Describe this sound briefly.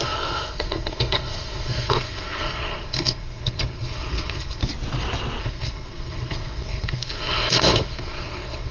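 Small handling noises as hands work wires and parts inside an open plastic fence-charger case: scattered light clicks, taps and rustles.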